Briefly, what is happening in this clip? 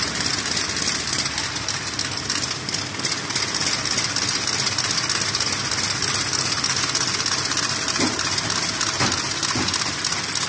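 KAMA Profold 74 folding and gluing machine running, its belts and rollers carrying paper blanks through: a steady mechanical din with a fast, even clicking.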